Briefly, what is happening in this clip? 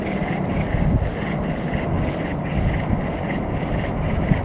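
Wind buffeting the microphone, a low, uneven rumble throughout.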